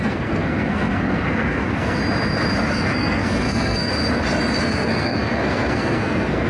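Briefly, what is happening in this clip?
Freight train's covered hopper cars rolling past close by: a loud, steady rumble of steel wheels on rail.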